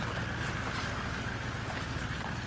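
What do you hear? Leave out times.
A 4WD vehicle's engine running under load on a rocky hill climb.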